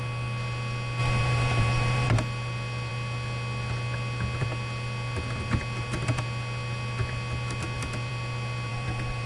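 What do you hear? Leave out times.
Computer keyboard typing: sparse, irregular keystrokes over a steady electrical hum.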